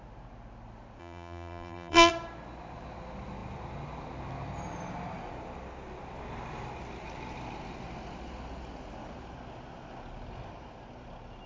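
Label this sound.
coach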